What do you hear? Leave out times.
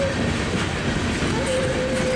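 Cars of a Norfolk Southern mixed freight train rolling past at close range: a steady loud rumble and clatter of wheels on the rails.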